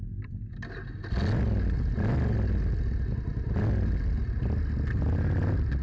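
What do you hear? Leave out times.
Motorcycle engine heard close up from the rider's own bike.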